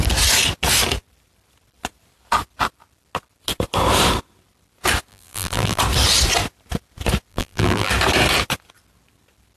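Paper and card tags being handled on a craft desk: rustling and rubbing in separate bursts, the longest about a second, with light taps and short silent gaps between.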